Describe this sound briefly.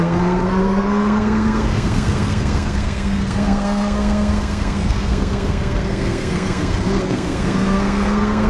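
Kawasaki ZX-10R's inline-four engine running hard under way, its pitch climbing and falling again and again as the throttle is worked.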